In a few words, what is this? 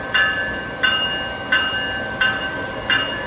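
locomotive bell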